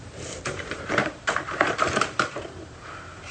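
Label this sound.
rummaging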